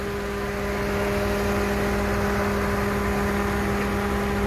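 A steady mechanical hum at one low pitch with overtones, getting slightly louder about a second in.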